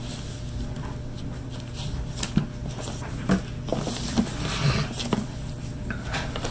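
Paper pages of a Bible rustling as they are leafed through, with a few light taps, over a steady low hum.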